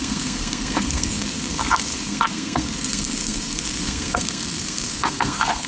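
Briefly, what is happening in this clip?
Thin slices of beef sizzling steadily on a small black iron griddle plate over a tabletop grill.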